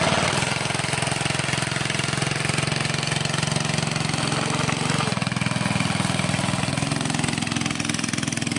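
Go-kart's small engine running through a straight-pipe exhaust with an unmuffled, rapid pulsing note as the kart drives off. The engine note shifts briefly about halfway through.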